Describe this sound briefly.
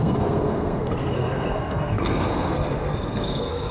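Badminton court sounds: brief high shoe squeaks on the hall floor and scattered racket-on-shuttlecock hits.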